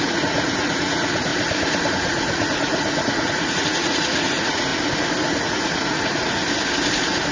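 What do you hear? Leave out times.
Steady whir of a small motor with a faint hum.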